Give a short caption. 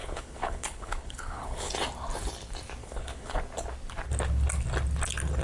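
Close-miked eating: wet chewing and biting with many sharp mouth clicks and smacks as a person eats curried chicken and rice by hand.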